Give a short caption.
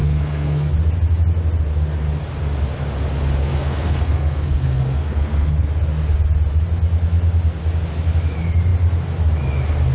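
A 4x4's engine running steadily at low speed, a deep drone with a steady hiss above it.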